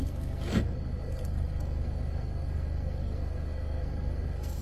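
Jeep engine idling, heard from inside the cabin as a steady low hum, with two brief sharp sounds about a second apart near the start.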